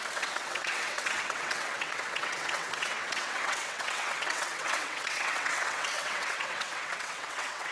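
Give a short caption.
Opera-house audience applauding in an ovation.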